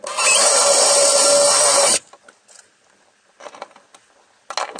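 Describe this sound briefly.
Small cordless drill running at speed into wood at a metal bracket, in two spells.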